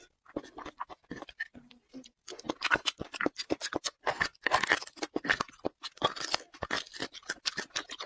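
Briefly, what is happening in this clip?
Close-up eating sounds: a wooden stick scraping and clicking against the inside of a cut bone while marrow is dug out, mixed with wet chewing and mouth smacks.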